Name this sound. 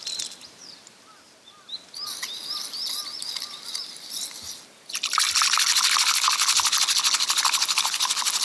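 matcha whisk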